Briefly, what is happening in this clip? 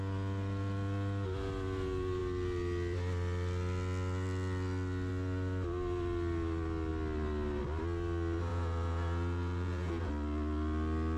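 Yamaha MT-03's parallel-twin engine through an SC-Project full exhaust, loud, accelerating through the gears.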